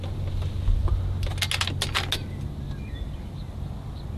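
A quick run of about six sharp mechanical clicks, a couple of seconds in, from handling the FX Impact MKII air rifle as it is readied to fire. Faint bird chirps and a low steady hum lie underneath.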